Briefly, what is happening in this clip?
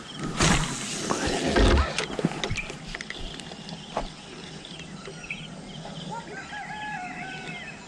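Spinning rod cast with a frog lure.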